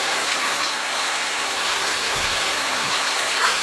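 Steady rain falling, an even hiss of drops on the ground.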